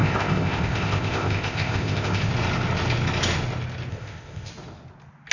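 Steady low mechanical hum with a hiss over it, fading away from about four seconds in, then a short burst of noise just before the end.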